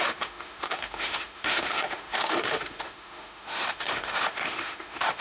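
Scissors snipping through scored cardstock: a series of short, uneven cuts as the blades close on the card.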